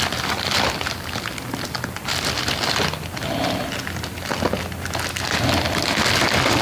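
Thin plastic bag crinkling faintly as fingers work at its tied knot, in scattered small crackles, getting louder near the end as the bag starts to come open.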